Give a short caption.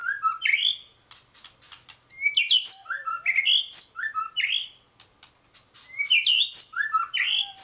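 A caged white-rumped shama singing.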